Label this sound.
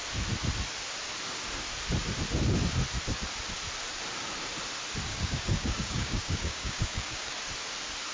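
wind noise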